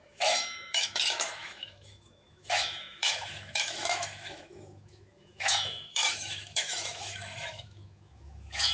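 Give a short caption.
Steel ladle scraping and clinking against a steel pot and a steel mixer-grinder jar as soaked whole moong beans are scooped across.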